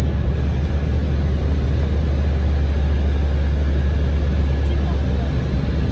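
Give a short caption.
Airliner cabin noise at a window seat during descent: a steady rumble of engines and rushing air.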